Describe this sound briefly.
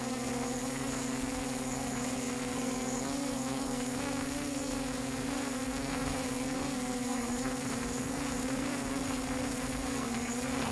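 DJI Mavic quadcopter drone in flight: its motors and propellers give a loud, steady hum whose pitch wavers slightly, with a thin high whine above it.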